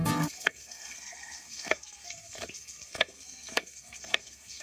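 Kitchen knife slicing a red onion on a wooden cutting board. The blade knocks against the board about seven times in a steady rhythm, a little under two strokes a second.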